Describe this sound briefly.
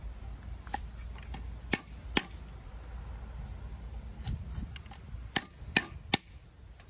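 Cleaver chopping lemongrass stalks on a round wooden chopping board.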